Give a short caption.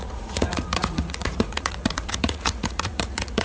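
Sharp clicks and taps from hands handling things close to the microphone.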